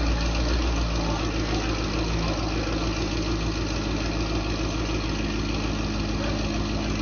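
Ford Mustang GT's 5.0 L Coyote V8 idling steadily through a Corsa Extreme cat-back exhaust with catless headers.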